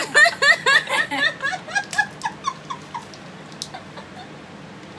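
A woman laughing hard in quick repeated bursts of laughter, dying away about three seconds in.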